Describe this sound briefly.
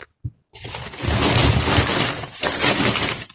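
Close, irregular rustling and rubbing with crinkling.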